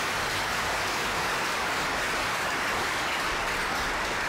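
Loud, steady hiss like static or white noise, strongest in the upper middle, with no pitch or rhythm.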